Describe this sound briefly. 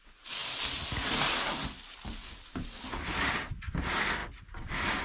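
Hands handling a yellow plastic storage barrel and its lid.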